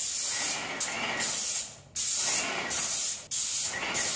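Paint spray gun hissing in a series of short passes, about five bursts under a second each, with the trigger released in the short gaps between.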